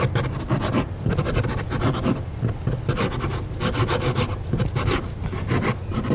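A machete blade chopping and slicing raw chicken breast into cubes on a plastic cutting board: a quick, uneven run of knocks and scraping strokes.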